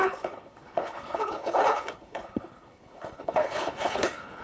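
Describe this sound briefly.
Plastic ceiling-light cover being pushed and worked into its fixture: irregular clicks, knocks and scraping of plastic against metal.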